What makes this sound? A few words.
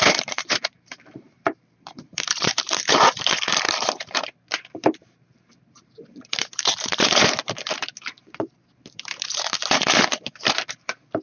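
plastic wrapper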